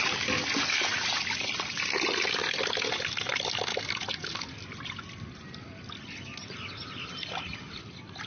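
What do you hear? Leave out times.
Water sloshing and trickling as rice is washed by hand in a pot.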